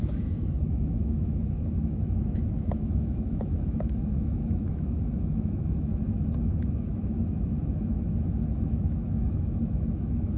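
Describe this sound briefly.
Steady low rumble of cabin noise inside an Airbus A380 on final approach: engine and airflow noise through the fuselage, even and unchanging, with a few faint ticks.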